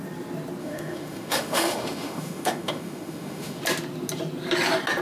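Several sharp clicks and taps from hands working the taut strings and clamps of a two-point badminton stringing machine, the loudest about four seconds in and a few close together around five seconds.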